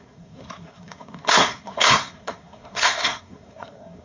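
Nerf Accustrike Quadrant dart blaster being worked by hand: three sharp plastic snaps, the second about half a second after the first and the third about a second later.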